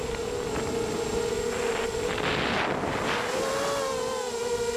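Hexacopter's electric motors and propellers whining steadily in flight, the pitch wavering slightly. Rushes of air hit the onboard microphone about two to three seconds in.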